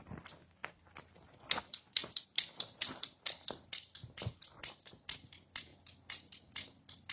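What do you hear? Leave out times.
Toy cap gun's trigger clicked over and over without firing any caps.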